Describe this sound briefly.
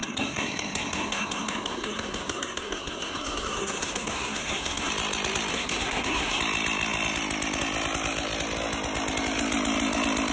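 Chainsaw running under full load, ripping lengthwise down a log freehand along a marked line.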